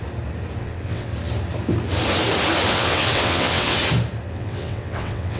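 Large cardboard box holding a lawnmower dragged across a bare concrete floor: a scraping hiss lasting about two seconds, starting a little before the middle.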